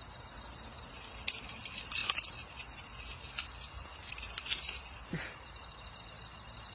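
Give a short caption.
Steady high-pitched chorus of night insects.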